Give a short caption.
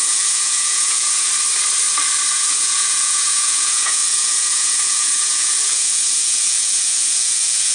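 Compressed-air-driven Vacula vacuum tool hissing steadily as it sucks brake fluid out of a master cylinder reservoir through a tube.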